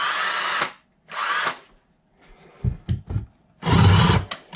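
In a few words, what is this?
drill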